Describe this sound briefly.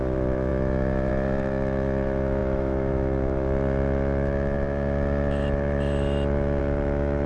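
Motorcycle engine running under way with steady wind rush.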